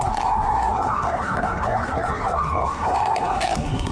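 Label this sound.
siren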